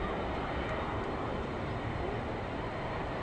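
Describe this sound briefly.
Boeing 777-300ER's two GE90-115B turbofan engines at takeoff thrust, heard from a distance as a steady, dense jet noise with a low rumble through the takeoff roll.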